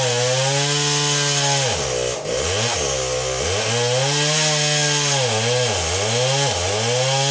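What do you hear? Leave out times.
Two-stroke chainsaw running at high throttle. Its pitch drops sharply and climbs back many times as the throttle is let off and opened again.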